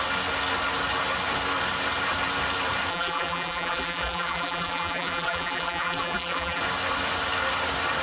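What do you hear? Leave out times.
enMotion automatic paper towel dispenser's small electric motor running steadily, a continuous even hum.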